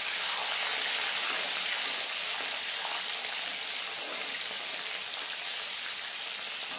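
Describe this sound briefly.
Hot oil sizzling in a metal kadai as a cumin-fenugreek tempering and green chillies fry, with a steel spatula stirring.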